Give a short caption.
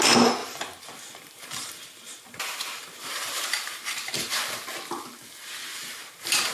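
Tub drain parts and tools being handled in a bathtub.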